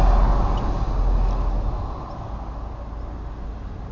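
Low rumble of a passing motor vehicle, fading away over the first two seconds and leaving a faint steady hum.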